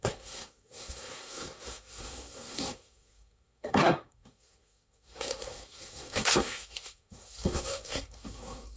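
A cardboard case of adult diapers being torn open and its packaging handled: stretches of tearing and rustling, with two louder sharp noises about four and six and a half seconds in.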